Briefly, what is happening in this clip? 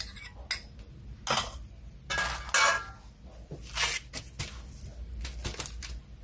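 A metal spoon clinking against a small ceramic bowl and a stainless-steel mixing bowl while scallion oil is spooned out.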